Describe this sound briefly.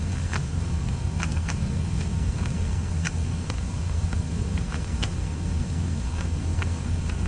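Scattered light crackles and clicks of dry grass and fallen leaves being disturbed, about a dozen at uneven intervals, over a steady low rumble.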